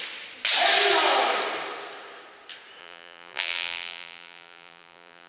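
Two sharp cracks of bamboo shinai strikes in kendo, about three seconds apart, each ringing on in the echoing hall, with a faint tap between them.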